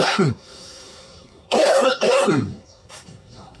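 A man coughing: one cough right at the start, then two loud coughs close together about two seconds in.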